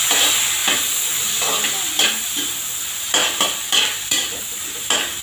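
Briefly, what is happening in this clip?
Sliced onions and dried shrimp sizzling in hot oil in a steel wok, with a metal spatula scraping and clinking against the pan in quick runs as they are stir-fried.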